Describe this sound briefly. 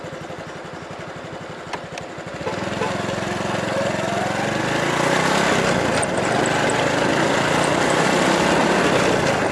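Honda Super Cub 110 motorbike ridden with an action camera's built-in microphone exposed to the wind.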